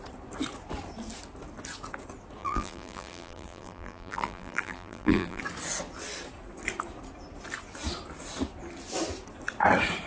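Close-up mouth sounds of a person eating rice and leafy curry by hand: chewing, lip-smacking and small wet clicks. Two louder short sounds come about halfway through and again near the end.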